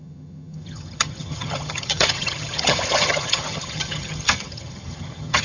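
Creek ice being broken with a wooden pole and boots: sharp cracks and knocks about once a second, with water sloshing and trickling between them. A steady low hum runs underneath.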